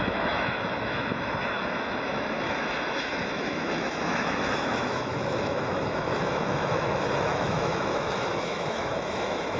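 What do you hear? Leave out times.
Jet engine noise from a Boeing 747-400's four turbofan engines as the airliner passes low overhead on landing approach with its gear down. The sound is a steady, dense rush that holds at an even level throughout.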